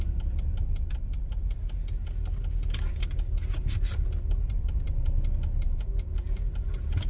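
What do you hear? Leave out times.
Car engine running, heard from inside the cabin as a steady low rumble, with scattered faint clicks over it.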